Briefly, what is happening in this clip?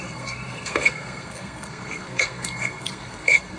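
Close-up eating sounds: pancit canton noodles being chewed and slurped, with a few sharp clicks from forks on the wooden board.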